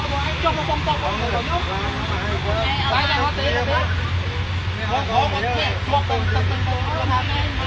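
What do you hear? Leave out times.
A man and a woman arguing, their voices carrying throughout, over a steady low rumble of street traffic.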